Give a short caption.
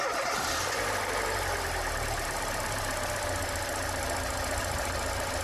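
Opel Corsa 1.4i four-cylinder petrol engine starting.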